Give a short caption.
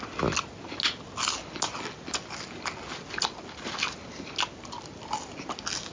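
Close-miked chewing and crunching of crispy fried fish and crinkle-cut fries, many small sharp crunches scattered throughout.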